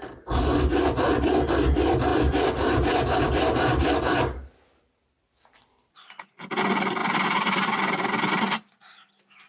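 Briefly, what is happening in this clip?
Flat hand file worked in strokes across a small metal piece clamped in a bench vise.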